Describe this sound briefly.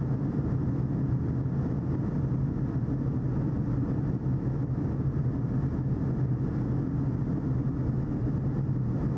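Steady cabin noise of a Boeing 757-200 in flight, its Pratt & Whitney PW2037 turbofans and the airflow over the fuselage giving a constant loud drone with a strong low hum and a rushing hiss.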